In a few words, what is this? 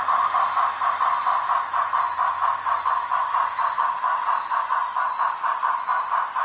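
model train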